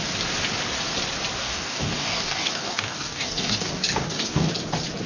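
Shower running: a steady hiss of water spray with spattering drops.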